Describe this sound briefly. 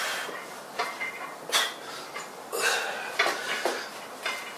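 Iron weight plates clinking and rattling on a loaded barbell as it is curled.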